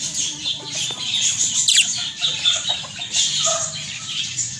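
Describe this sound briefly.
Budgerigars chirping in short, scattered calls.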